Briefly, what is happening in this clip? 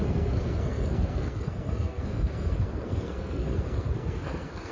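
Sea waves washing onto the shore, with wind gusting on the microphone.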